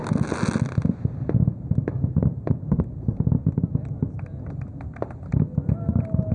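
Fireworks finale heard from a distance: a dense, irregular run of pops and bangs from bursting shells, with a crackling hiss in the first second.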